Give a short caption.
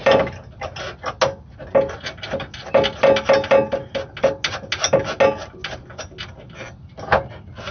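Small metallic clicks and clinks as bolts and nuts are fitted by hand through a Jeep Grand Cherokee ZJ's steel bumper reinforcement to hold the tow hooks.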